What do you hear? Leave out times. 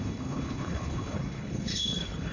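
Domestic cat purring steadily while being stroked, a continuous low rumble. Two short bird chirps cut in.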